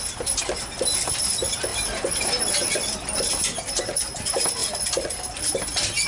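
Clip-clop of two Belgian draft horses' hooves on the paved street as they walk pulling a trolley, an even run of about three hoof strikes a second.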